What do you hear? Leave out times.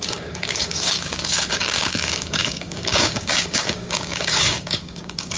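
Foil wrapper of a baseball card pack being torn open by hand, with crisp crinkling and tearing.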